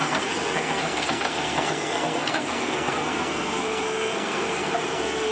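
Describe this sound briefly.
Tata Hitachi EX200 excavator's diesel engine running steadily under digging load.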